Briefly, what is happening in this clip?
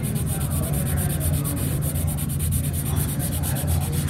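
Wooden graphite pencil shading on paper: quick, continuous strokes of lead rubbing across the sheet, over a low steady hum.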